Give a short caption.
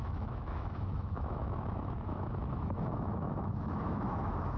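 Steady wind buffeting the microphone during a windfoiling run: a continuous low rushing noise with no breaks.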